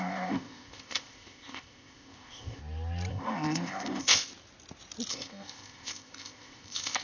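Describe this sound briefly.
Cattle mooing.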